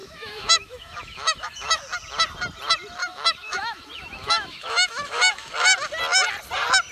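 Honking calls of a flock of birds, many short calls overlapping, a few each second. The sound cuts off suddenly near the end.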